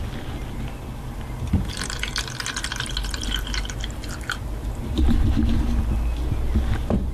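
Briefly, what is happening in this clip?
Apple cider vinegar poured in a steady trickle from a glass bottle into the plastic fabric-softener compartment of a washing machine's dispenser drawer, with a few light clicks along the way.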